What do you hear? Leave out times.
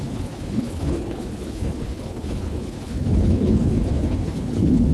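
Thunder rumbling over falling rain.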